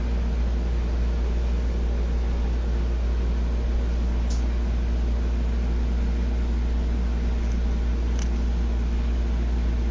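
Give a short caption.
A steady low hum, unchanging in level, with a few faint ticks.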